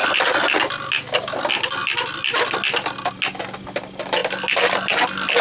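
Ambi Toys Max pull-along toy dog rolling across carpet on its string, its plastic wheels and nodding head and wagging tail giving off a fast, irregular clicking and clacking.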